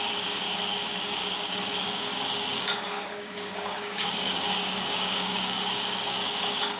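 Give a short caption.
Milling machine spindle running steadily with a high whine while a twist drill bores into a metal block clamped in the vice.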